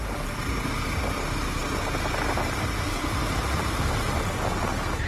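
Motorcycle engine running steadily while being ridden along a road, mixed with steady road and wind noise.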